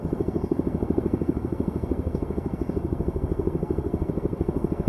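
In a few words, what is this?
vehicle engine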